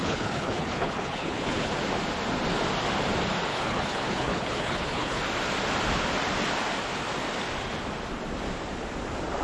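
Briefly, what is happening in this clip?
Small ocean waves breaking and washing up the beach in a steady rushing hiss, with wind buffeting the microphone.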